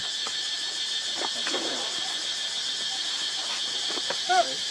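Steady high-pitched buzz of an insect chorus, with two short squeaky calls from a macaque near the end, the second falling in pitch.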